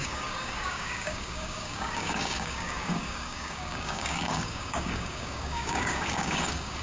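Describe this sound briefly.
Metal ladle clinking against a metal saucepan as milky tea is scooped up and poured back in to froth it.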